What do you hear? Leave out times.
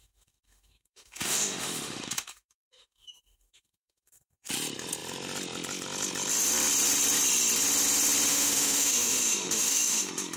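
Stihl HS80 hedge trimmer's small two-stroke engine cold-started with no primer, its primer bulb broken.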